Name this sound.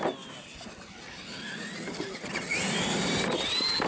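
RC monster truck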